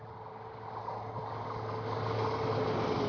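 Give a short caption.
A CrossCountry Class 221 Super Voyager diesel multiple unit approaching and passing at speed, its underfloor diesel engines growing louder.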